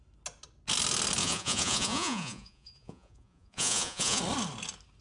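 Cordless impact wrench hammering out 16 mm crash-tube bolts in several short bursts, its motor whine rising and then falling with each pull of the trigger.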